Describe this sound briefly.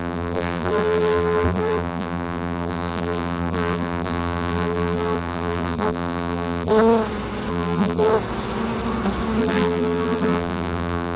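Honeybees buzzing at the hive entrance, with single bees flying close past in a string of short pitched buzzes that swell and fade.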